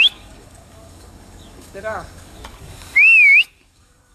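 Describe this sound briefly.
A person whistling in short separate bursts.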